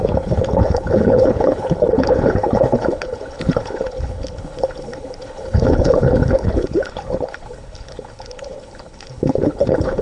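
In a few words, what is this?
water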